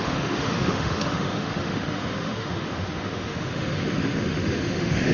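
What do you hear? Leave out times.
Steady surf breaking on the beach, with wind on the microphone, making a constant rough noise.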